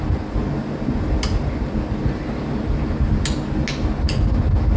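A person eating lemon slices, chewing close to the microphone, with five sharp clicks or smacks spread through.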